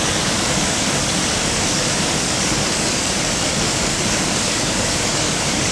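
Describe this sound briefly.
Waterfall plunging into a deep pool: a steady, unbroken rush of falling water.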